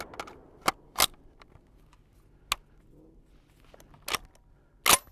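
Rock Island Armory VR80 12-gauge shotgun being loaded: a scatter of short, sharp clicks and clacks as a drum magazine is seated and the gun is handled, the loudest clack near the end.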